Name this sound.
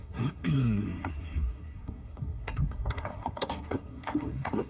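handling noise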